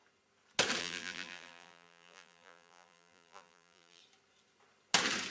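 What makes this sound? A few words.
pistol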